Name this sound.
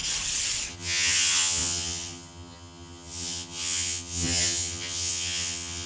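cloth wiping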